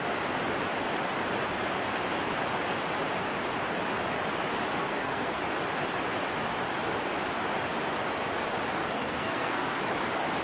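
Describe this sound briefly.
Creek water rushing over a low weir, a steady rush of noise.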